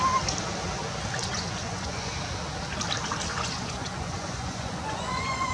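Shallow water splashing and trickling as a baby macaque is pulled through a pool. The baby gives a thin, high-pitched cry right at the start and another short, arching cry about four and a half seconds in.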